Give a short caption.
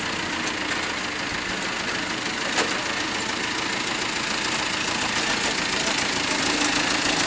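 Forklift engine running steadily as the forklift drives and turns across the yard.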